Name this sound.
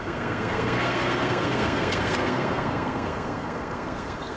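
cat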